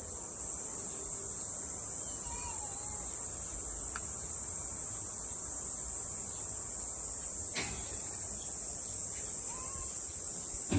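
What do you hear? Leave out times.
Steady, high-pitched chirring of insects, unbroken throughout.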